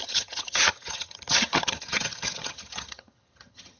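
Foil trading-card pack wrapper being torn open and crinkled by hand, a dense run of rips and crackles that stops about three seconds in.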